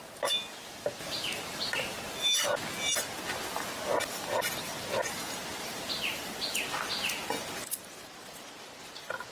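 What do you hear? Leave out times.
Cleaver chopping on a wooden cutting board.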